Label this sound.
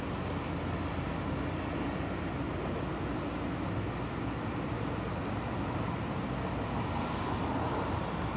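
road traffic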